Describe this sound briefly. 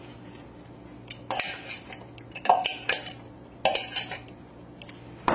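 White plastic measuring cup knocking and scraping against a stainless steel mixing bowl as chopped raisins are tapped out of it into the batter.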